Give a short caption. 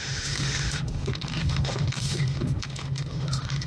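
Car driving slowly over a rough dirt and gravel track, heard from inside the cabin. There is a steady low rumble of engine and tyres, with frequent small rattles and knocks as the car jolts over the bumps.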